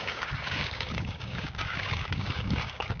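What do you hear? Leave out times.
Snail shells being scrubbed together by hand in a metal pot: a dense, gritty clatter of shells grinding against each other and the pot.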